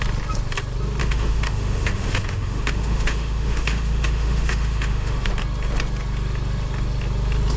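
Motorcycle engine running steadily at low revs. Many short, irregular clicks and rattles sound over it.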